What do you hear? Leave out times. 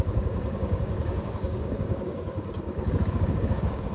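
Motorcycle running while riding, with engine and wind noise, picked up through a boAt Airdopes 411 ANC true-wireless earbud's microphone with noise cancellation on.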